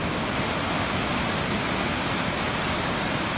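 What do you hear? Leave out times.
Creek rapids: whitewater rushing over boulders in a loud, steady, unbroken rush.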